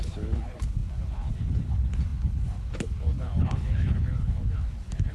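Indistinct talking of several people over a steady low rumble, with a few sharp taps, the loudest about three seconds in.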